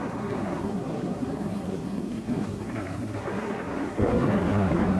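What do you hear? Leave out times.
War-film soundtrack.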